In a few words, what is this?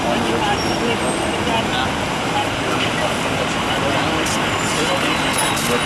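traffic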